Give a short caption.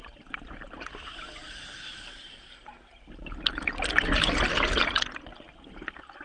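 Scuba diver breathing through a regulator underwater.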